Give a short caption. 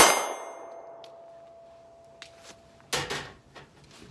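SAR B6C 9mm compact pistol firing about a dozen shots in short strings, with steel target plates ringing after several hits.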